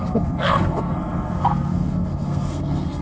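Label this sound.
chicken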